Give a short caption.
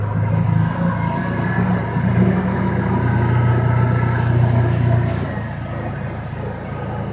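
Kawasaki Teryx S LE side-by-side's 783 cc V-twin engine running while the machine is ridden, its pitch rising and easing with the throttle several times.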